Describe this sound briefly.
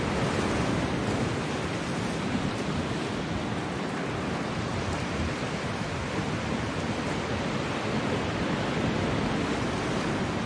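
Sea surf washing over a rocky shoreline.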